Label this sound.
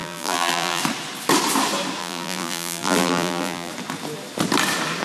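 tennis ball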